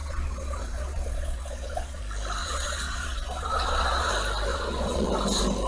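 Low steady hum under faint noise that swells in the middle, with one sharp click near the end.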